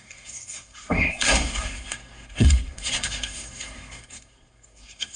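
Handling noise from a coil of fuzzy pile weather stripping being unwound and laid along a vinyl window frame: a few sudden soft knocks with rustling between them.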